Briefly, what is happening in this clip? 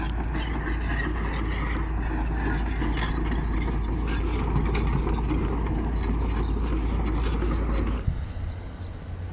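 Hyundai crawler excavator's diesel engine running as it works the embankment, a dense steady sound.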